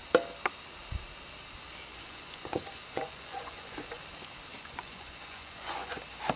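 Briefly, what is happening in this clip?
Brass scale pan handled in a plastic tub of brass-cleaning liquid: scattered light knocks and clicks of the metal against the plastic, with small sloshes and drips of liquid as it is lifted out.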